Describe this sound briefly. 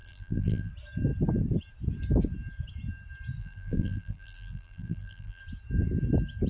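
Wind gusting on the microphone in irregular low rumbles, with small birds chirping and a steady high-pitched tone behind them.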